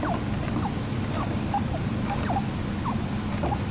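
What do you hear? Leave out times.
Baby chinchilla peeping and squeaking softly while dozing off.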